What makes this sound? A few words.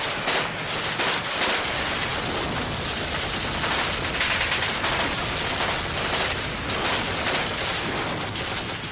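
gunfire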